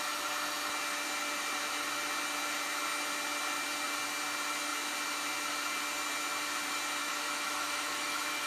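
Steady whir of fans with a few steady hum tones: a heat gun running at full power and the Pecron E600LFP power station's cooling fans, the station overloaded at about 1380 watts against its 1200-watt rating.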